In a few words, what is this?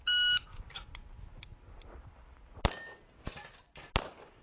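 pistol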